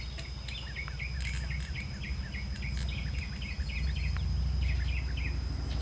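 Birds chirping and insects droning steadily, with a low rumble building from about halfway through as a vehicle approaches on the road.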